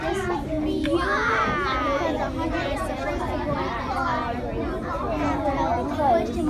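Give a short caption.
Many young children talking at once, their voices overlapping in a busy classroom chatter with no single voice standing out.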